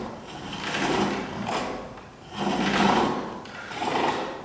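Turning chisel cutting a wooden handle on a foot-driven pole lathe: a scraping cut that swells and fades about once a second with each treadle stroke, as the cord spins the workpiece back and forth under the tool.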